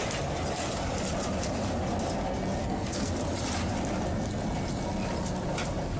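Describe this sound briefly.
Tram rolling along rails coated in softened tar, its wheels crackling and popping through the tar as it approaches, growing to a loud rolling rush as it passes close by.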